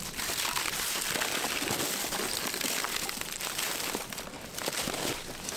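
Footsteps crunching through dry fallen leaves and snapping small twigs, a continuous close crackle.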